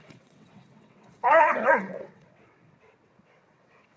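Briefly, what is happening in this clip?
Great Dane puppies playing rough.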